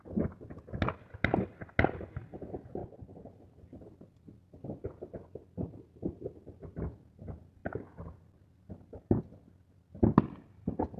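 Distant shotgun fire from waterfowl hunters: many dull, echoing shots at irregular intervals, some in quick succession. The shots are heavier about one and a half seconds in and again near the end.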